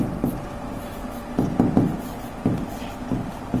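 Handwriting with a stylus on an interactive writing board: a series of short, faint scratching pen strokes as a few words are written.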